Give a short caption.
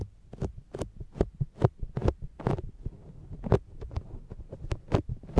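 A makeup sponge pressed and patted against the ears of a binaural microphone: a quick, irregular run of soft, sticky suction pats with muffled low thumps.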